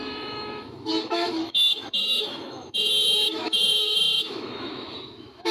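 Road-vehicle horns honking in a traffic jam: a held tone in the first second, then a string of blasts, several short ones and two longer ones of about a second each, and one more short toot near the end.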